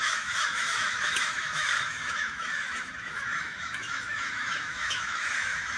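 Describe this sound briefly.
A large flock of crows cawing all at once, many overlapping calls merging into a continuous din that never breaks.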